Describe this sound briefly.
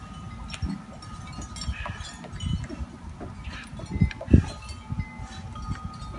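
Light, scattered tinkling of chimes over a low rumble on the microphone.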